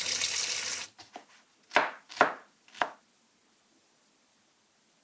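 Kitchen tap running onto lemons in a glass bowl in a steel sink, cutting off about a second in. Then a few light clicks and three sharp knocks about half a second apart.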